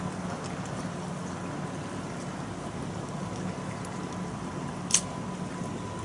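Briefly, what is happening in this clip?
Steady low hum under a hiss of outdoor background noise.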